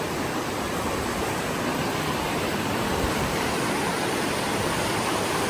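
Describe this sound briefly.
Fast mountain creek rushing over rapids just below a footbridge.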